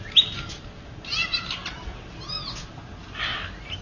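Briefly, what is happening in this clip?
Alexandrine parakeets giving short calls at irregular intervals.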